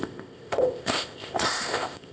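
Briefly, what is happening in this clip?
Irregular clicks, taps and thunks of clear plastic food containers, lids and fridge bins being handled as produce is set into them.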